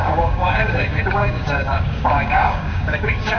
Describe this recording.
moto three free practice three ... copse corner ... dap 4060s to Zoom H5 ...